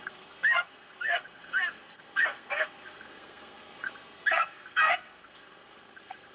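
Beagle yelping on a hunt in scrub: seven short, high cries, five in quick succession and then two more a couple of seconds later.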